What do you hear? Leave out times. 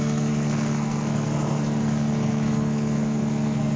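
Semi truck's diesel engine running at a steady speed, heard from inside the cab as a loud, even drone with a strong low hum that does not change.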